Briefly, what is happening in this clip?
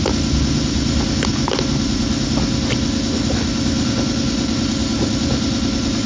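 Steady motor drone of an air compressor running to inflate the tire, with scattered sharp clicks as the nut on the sidewall slug repair is cranked down to stop a small leak.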